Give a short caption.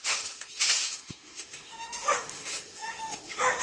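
A dog barking repeatedly.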